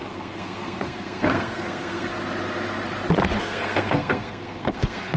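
Bosch Serie 4 front-load washing machine running early in its wash cycle: a steady running noise with a low hum, broken by several irregular knocks and thumps, the loudest from about the middle to near the end.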